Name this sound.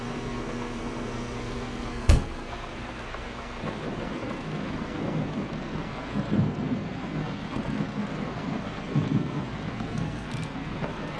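noise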